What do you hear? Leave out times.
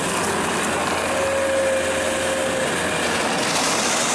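Bobcat T650 rubber-track skid steer loader running and driving on gravel: a steady diesel engine hum with a whine that comes and goes.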